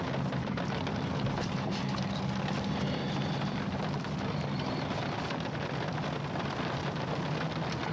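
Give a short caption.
Steady patter of rain falling on wet snow and ice.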